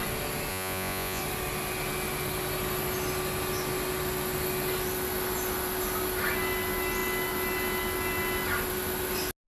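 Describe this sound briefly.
Steady machine hum and hiss of a CNC steel-plate cutting machine in the workshop.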